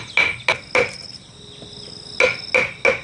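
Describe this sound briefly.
Hand hammering on wood: quick runs of four to six blows with a short ringing note, and some single strikes between them. Insects drone steadily and high-pitched underneath.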